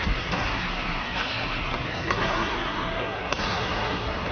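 Badminton rackets striking shuttlecocks during play: several sharp hits at irregular intervals, about a second apart, with short squeaks of shoes on the court mats between them.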